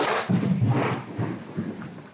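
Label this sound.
dog claws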